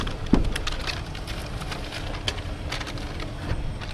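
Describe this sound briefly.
Objects being handled and knocked about in a dumpster: scattered clicks and knocks.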